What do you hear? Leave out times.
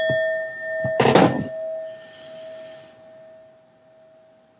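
A struck bell-like metal tone rings out and decays slowly, its lowest note lingering longest.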